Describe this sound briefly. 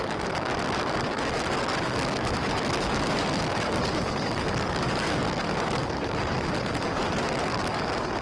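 Loud, steady rush of wind buffeting the microphone and wheels rolling over a wet track, from a dryland mushing rig moving at speed behind a running dog team.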